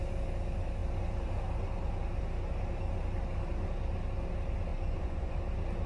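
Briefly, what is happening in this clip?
Volvo B9TL double-decker bus's six-cylinder diesel idling while the bus stands still.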